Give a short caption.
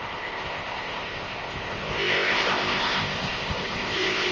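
Wide-body twin-jet airliner's engines at takeoff thrust during the takeoff roll on a wet runway.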